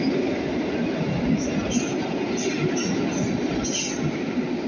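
Locomotive-hauled passenger coaches rolling past along the platform, a steady rumble of wheels on the track with brief high-pitched wheel squeals scattered throughout. The last coach goes by near the end.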